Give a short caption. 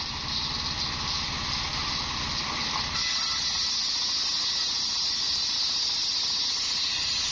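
Homemade engine-driven circular sawbench ripping coconut palm wood, the blade whining high while it cuts.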